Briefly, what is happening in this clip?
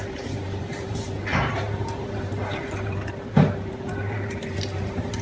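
Eggs being cracked and dropped into an oiled frying pan: scattered sharp knocks of shells against the counter, clinks of plates and the pan, over a steady low electrical hum.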